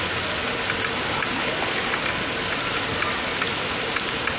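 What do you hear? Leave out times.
Potato pakoras deep-frying in a small steel pot of oil: a steady sizzle with scattered small pops and crackles.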